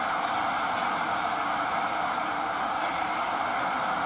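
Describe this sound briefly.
Steady, even rushing hiss of wind-like film ambience, with no speech.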